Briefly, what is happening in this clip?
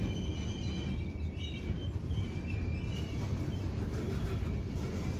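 Freight train's boxcars rolling past close by: a steady low rumble of wheels on rail.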